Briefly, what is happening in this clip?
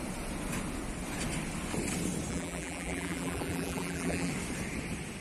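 Road traffic passing close by: diesel container trucks, cars and motorcycles going past with engine and tyre noise.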